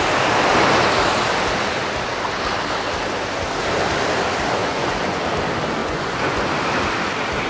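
Small sea waves washing over rocks along the shore, a steady rushing wash that swells a little about half a second in.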